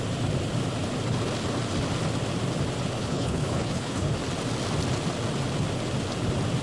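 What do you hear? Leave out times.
Heavy rain pouring steadily, a dense, even rush of noise with no break.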